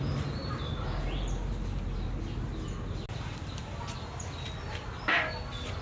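Outdoor ambience: birds chirping faintly over a low steady rumble, with one short, sharp, loud sound about five seconds in.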